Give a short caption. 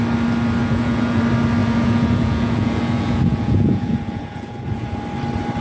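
Steady low rumble, the kind wind makes on the microphone, with a steady machine hum running through it.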